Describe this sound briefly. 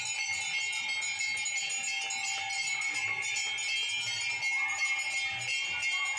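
Brass temple bells rung continuously during the aarti lamp worship: a steady, dense clanging with several ringing tones that never lets up.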